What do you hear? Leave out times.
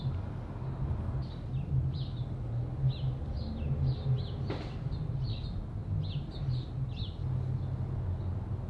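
Small birds chirping outdoors.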